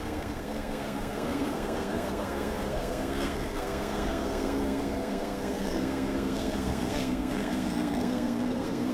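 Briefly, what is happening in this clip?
Dirt bike engine under throttle, running steadily.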